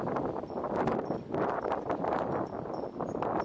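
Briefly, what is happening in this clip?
Wind buffeting the microphone in loud, uneven gusts as the camera moves along, with a scatter of small clicks and rattles underneath.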